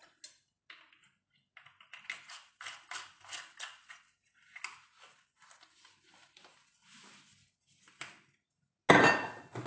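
Light clicks and taps of a glass olive-oil bottle being shaken over carrot sticks on a metal baking tray, then two loud knocks about a second apart near the end.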